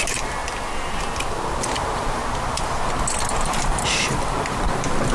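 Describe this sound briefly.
Irregular light clicks and clinks of small hard objects being handled, a few close together, over a faint hiss.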